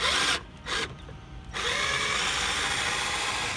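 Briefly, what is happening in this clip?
Cordless drill-driver driving screws through an aluminium flange into a boat deck. It runs in about six short bursts.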